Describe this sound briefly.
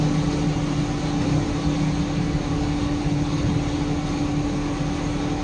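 Heavy diesel engines of a concrete mixer truck and an excavator running steadily on a construction site.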